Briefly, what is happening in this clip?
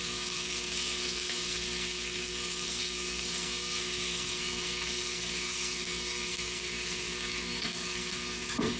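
Thin marinated meat slices sizzling steadily on a ridged electric grill plate.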